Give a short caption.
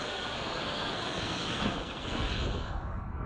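Seawater sloshing and splashing against a surfboard and a GoPro close to the water, over surf and wind noise on the microphone.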